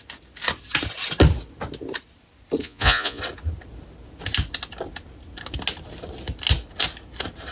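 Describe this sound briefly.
Small plastic Playmobil pieces being handled and stickers peeled from their sheet and pressed on.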